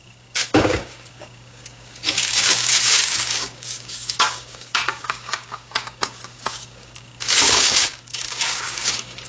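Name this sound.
power drill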